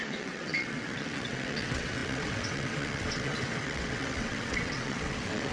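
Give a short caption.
Steady hiss with scattered small crackles from oil heating in a steel wok on a gas stove.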